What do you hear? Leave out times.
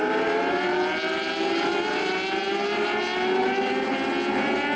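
A pack of 600cc racing motorcycles going through a corner and accelerating away. Several engine notes overlap, each rising in pitch as the bikes pull out of the bend.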